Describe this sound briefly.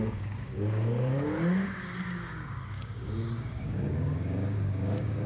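A car engine revving up and dropping back again and again as it is driven hard through a tight cone course.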